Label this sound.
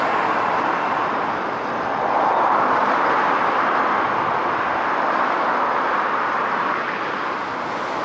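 train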